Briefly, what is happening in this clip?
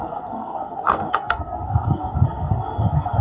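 Matador tin geometry box and its compass and plastic tray being handled.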